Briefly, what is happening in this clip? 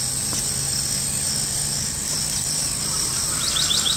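Steady high-pitched chirring of insects in the grass.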